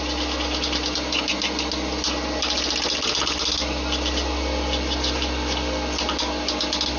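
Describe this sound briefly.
Kitchen knife chopping red onion on a wooden cutting board: quick runs of sharp taps as the blade strikes the board.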